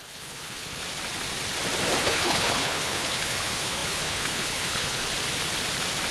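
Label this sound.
water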